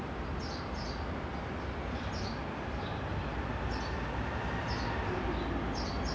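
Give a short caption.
CSX freight train approaching behind its diesel locomotive.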